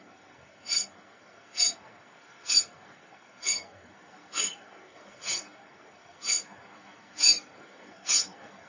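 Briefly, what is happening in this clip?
Kapalbhati breathing.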